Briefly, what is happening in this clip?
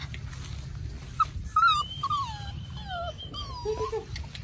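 Stray puppies whimpering.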